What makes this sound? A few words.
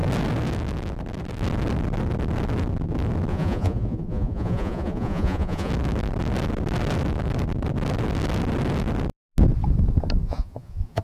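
wind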